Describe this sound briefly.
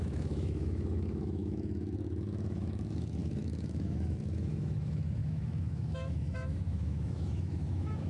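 Motorcycles, mostly big V-twin touring bikes, rumbling past in a steady stream.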